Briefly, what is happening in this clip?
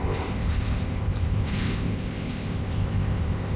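Steady low rumble of a car and road traffic.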